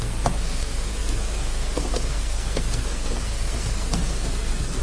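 Computer keyboard typing: scattered, unhurried single keystrokes clicking at irregular intervals, over a low steady hum.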